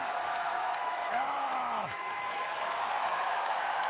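Studio audience laughing and applauding at a joke, a steady wash of clapping mixed with scattered voices.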